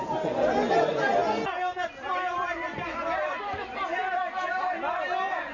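Indistinct chatter of several people talking at once. About two seconds in the background hiss drops abruptly and a few voices stand out more clearly.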